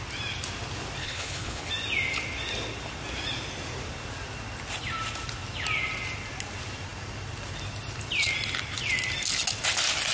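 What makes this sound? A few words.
animal call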